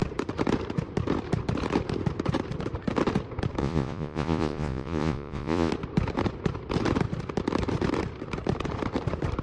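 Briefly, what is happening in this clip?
Fireworks display: aerial shells bursting in quick succession, a dense, unbroken run of bangs and crackling.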